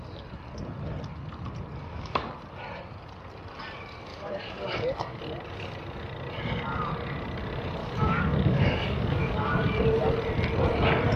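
Outdoor background noise with faint, indistinct voices and a sharp click about two and a half seconds in, growing louder in the second half before cutting off abruptly near the end.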